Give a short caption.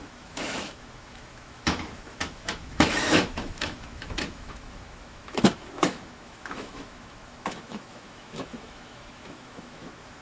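Irregular knocks, clanks and scraping of hand demolition: metal siding and an old window being pried, pulled and rattled off a mobile home's exterior wall, with a few longer scraping rattles between the sharp knocks.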